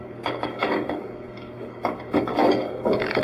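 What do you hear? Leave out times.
Irregular clicks, knocks and rattles as the roof-mounted 360 camera and its mount on the roof rack are handled and adjusted.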